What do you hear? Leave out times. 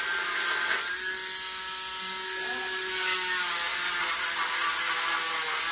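Oscillating cast saw running continuously as it cuts through an arm cast: a steady high motor whine over a hiss, its pitch shifting now and then as the blade bears on the cast.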